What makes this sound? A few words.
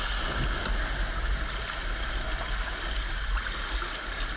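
sea waves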